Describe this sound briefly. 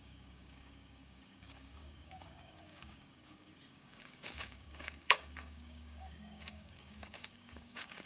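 Scattered sharp clicks, knocks and rustles as paper-pulp egg trays and thin wood sticks are handled and laid on a small fire in dry leaf litter, over a steady high hiss and low hum.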